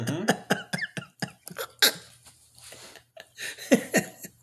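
People laughing in short, breathy, stifled bursts, with a pitched giggle in the first second.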